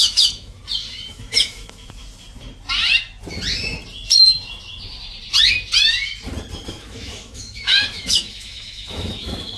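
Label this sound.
finch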